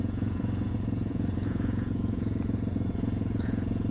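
Kayo pit bike's YX 140cc single-cylinder four-stroke engine running steadily at low revs, close to the microphone.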